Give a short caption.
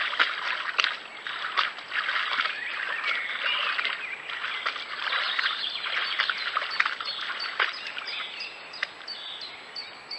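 Young moose wading through a shallow forest stream, its legs splashing and sloshing the water in bursts.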